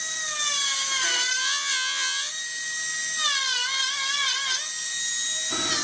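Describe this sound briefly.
Small high-speed rotary tool with a burr whining as it grinds lab metal filler out of a patch in cast aluminium. Its pitch dips and recovers over and over as the burr bites under load.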